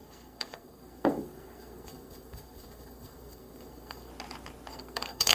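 Clamp knobs being unscrewed by hand from the threaded studs of an MGW SP1000 Sight-Pro pistol sight pusher. Faint handling clicks, one sharper click about a second in, and a short scrape of metal parts rubbing near the end.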